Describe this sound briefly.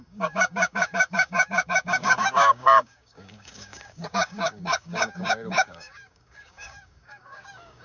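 Hunters blowing Canada goose calls, loud series of honks and rapid clucks in bursts with short pauses between, calling to a flock of Canada geese.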